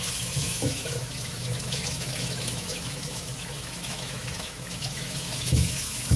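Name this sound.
water tap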